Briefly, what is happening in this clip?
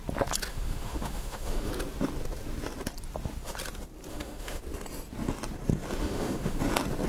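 Shaved ice dusted with matcha powder being bitten and chewed, a dense, continuous run of crunching and crackling.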